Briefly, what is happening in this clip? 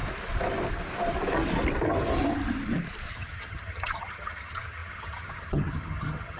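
Canoe paddle strokes through calm water, with splashes and light knocks. These thin out to a few drips and clicks.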